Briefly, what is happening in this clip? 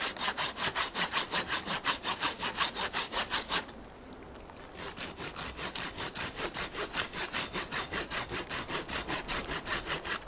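Hand-held curved-blade garden saw cutting through a wooden stake in quick, even back-and-forth strokes.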